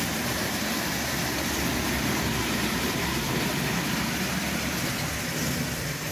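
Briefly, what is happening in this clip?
Bing live steam tinplate train running on 0 gauge tin track.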